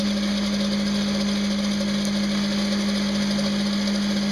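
Small maintenance vehicle's engine running at a steady speed, a loud, even hum.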